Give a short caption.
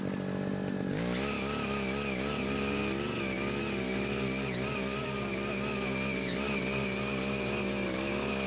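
Small 5 hp engine of a walk-behind rotary tiller running as its tines churn the soil, its pitch wavering under the load.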